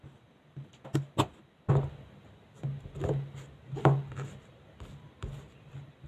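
Fingers handling slices of tomato on a plastic cutting board: a scattered run of light taps and rubs, the sharpest a little after one, two and four seconds in.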